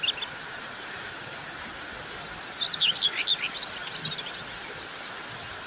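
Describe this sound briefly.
Steady hiss of heavy rain falling on a mango tree.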